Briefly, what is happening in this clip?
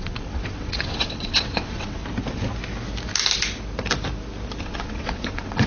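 Utility knife blade prying and scraping at the seam of a small plastic keychain flashlight case: scattered small clicks and scrapes.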